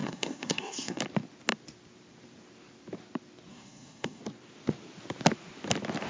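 Scattered sharp clicks and soft knocks of handling: hands moving a plush toy over carpet and bumping the camera. There is a quieter stretch in the middle and a burst of louder clicks near the end.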